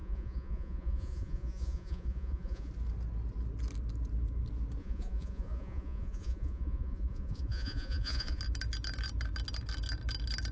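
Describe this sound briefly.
A steady low rumble with scattered light taps and scrapes.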